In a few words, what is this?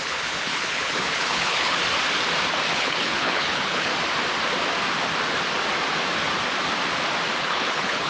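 stream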